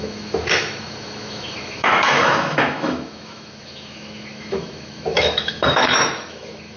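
Heavy steel hand tools clanking and clinking as they are handled and set down beside a Dana 60 axle housing: a few sharp metallic clanks that ring on, the loudest about two seconds in and two more just before six seconds.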